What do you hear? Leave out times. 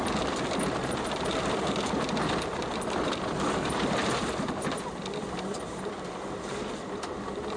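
4x4 driving slowly along a rough, unsurfaced green lane, heard from inside the cab. The engine runs steadily under tyre noise, and the bumpy track sets off frequent knocks and rattles.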